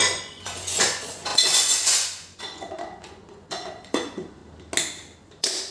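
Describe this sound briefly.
Steel and glass dishes clinking and knocking as they are set down one after another into a plastic tub.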